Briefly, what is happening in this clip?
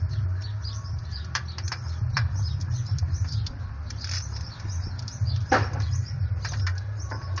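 Corrugated plastic split conduit crackling and clicking as it is worked over a wiring harness by hand.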